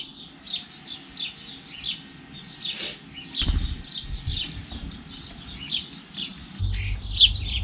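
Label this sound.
sparrow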